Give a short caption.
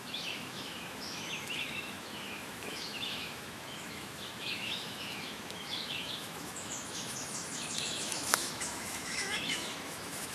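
Small birds chirping and calling on and off outdoors.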